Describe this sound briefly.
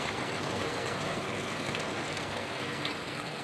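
Water gushing steadily from a pipe into a plastic drum.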